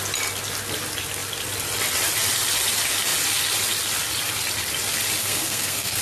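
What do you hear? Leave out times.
Marinated hilsa fish pieces sizzling in hot oil in a nonstick frying pan.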